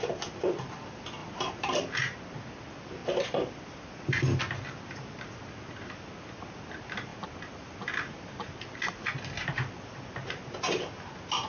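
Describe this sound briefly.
Metal parts of a small model steam traction engine clinking, knocking and scraping as it is handled and turned over on a wooden workbench.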